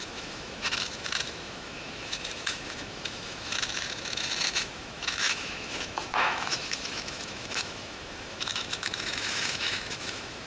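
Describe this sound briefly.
A pointed metal tool scratching and scraping into soft, chalky cuttlefish bone in uneven rasping strokes, carving channels into a ring casting mould.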